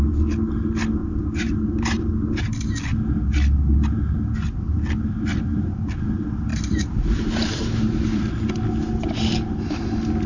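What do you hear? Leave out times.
A steady low machine hum with many short, irregular scrapes and clicks over it.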